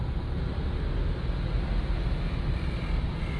Minzu Rd., Pingtung City - Traffic Sound
Traffic Sound
Binaural recordings
Sony PCM D100+ Soundman OKM II
Pingtung County, Taiwan, 31 October